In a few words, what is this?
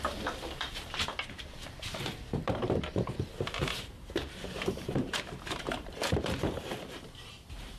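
handling knocks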